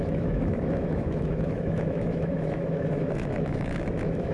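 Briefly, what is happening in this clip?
Bicycle riding along a tarmac path, heard through a camera mounted on the bike: a steady, loud rumble of tyres and air rushing over the microphone with a low hum underneath, and scattered small ticks and rattles.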